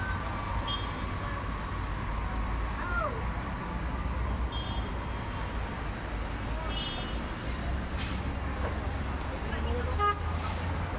Crowds and Traffic - 7th. Avenue, New York, NY, USA
Crowds cheering and traffic on 7th Avenue. Recorded with a Mix Pre 3 and 2 Beyer lavaliers.